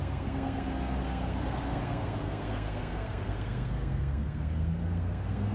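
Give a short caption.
Off-road 4x4 vehicle's engine running while driving, a steady low drone.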